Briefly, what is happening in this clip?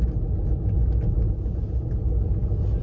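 Steady low rumble of a car driving over a dirt lane, engine and tyre noise heard from inside the cabin.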